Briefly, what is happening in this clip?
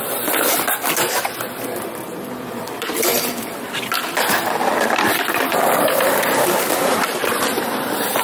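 Wheels rolling on a concrete skatepark surface, with several sharp knocks and clacks scattered through as a BMX bike's pegs and tyres hit a concrete ledge and the ground.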